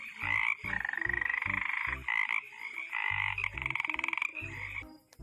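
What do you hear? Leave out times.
Frogs croaking: a string of short croaks.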